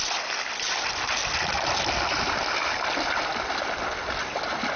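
Splashing of a dog wading out through a shallow river, with irregular splashes over the steady rush of the flowing water.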